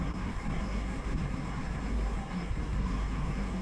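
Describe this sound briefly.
A steady low rumbling drone with several held hum tones above it, unchanging throughout.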